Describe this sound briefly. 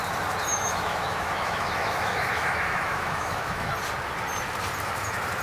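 Steady outdoor background noise with a few faint, short high bird chirps.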